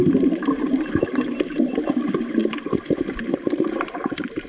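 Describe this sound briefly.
Underwater sound picked up by an action camera.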